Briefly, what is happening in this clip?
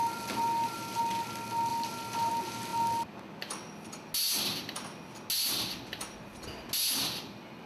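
Filter press plate shifter pulling the filter plates apart one at a time, each plate knocking against the next with a sharp clack.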